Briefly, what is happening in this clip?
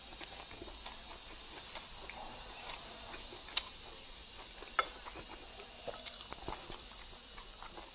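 Close-up chewing and biting of mouthfuls of rice with stir-fried bamboo shoots, pickled greens and cured pork, with scattered light clicks of chopsticks against a bowl.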